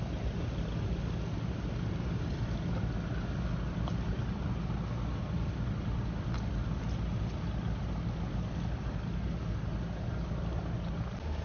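Steady low rumble of a boat's engine heard from on board, with a light hiss of wind and water over it. The rumble drops a little near the end.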